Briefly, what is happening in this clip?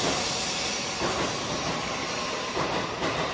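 Shinkansen bullet train running past close by on the adjacent platform track.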